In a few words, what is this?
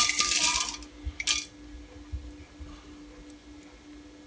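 ice cubes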